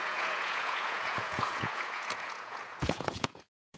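Audience applause fading away, followed by a few scattered knocks and a short cluster of sharp knocks near the end.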